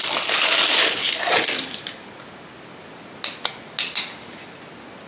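Plastic wrapping rustling and crinkling for about two seconds as a bagged part is handled, followed by four light clicks a second or so later.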